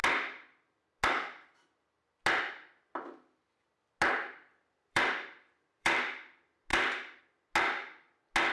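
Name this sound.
hammer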